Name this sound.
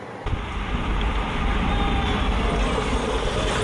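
bicycle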